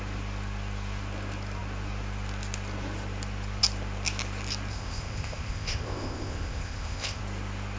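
Crochet hook and fine yarn being worked by hand for treble crochet stitches: a few faint clicks and light rustles, the clearest about three and a half seconds in, over a steady low hum.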